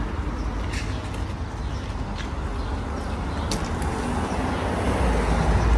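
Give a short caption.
Street traffic.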